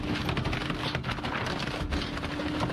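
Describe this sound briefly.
Rear-loader garbage truck's hydraulic packer blade sweeping and compacting household junk in the hopper: a dense crackle and crunch of breaking debris over a steady hydraulic whine.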